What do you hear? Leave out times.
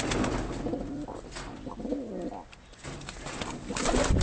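Domestic pigeons cooing faintly, with rustling and clicks from hands handling the nest box.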